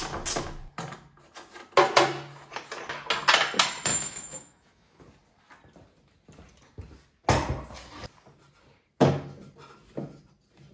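Hand-tool and handling noise on a lawn tractor's plastic body: wrenches clicking and clinking on the seat bolts, then a few separate knocks, the two loudest sharp clunks in the second half as the seat comes off.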